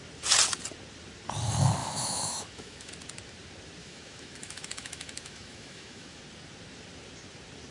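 Korean pit viper hissing twice in short, breathy bursts, the second about a second long, with a man's short "어이" over its start. Faint ticking in dry leaves follows midway.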